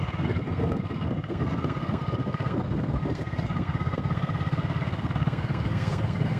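A vehicle engine running steadily while travelling: a loud, even low drone with a faint steady whine above it.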